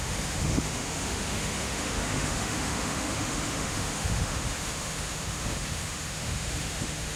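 Steady rushing hiss of water splashing in an outdoor fountain, with a low rumble underneath.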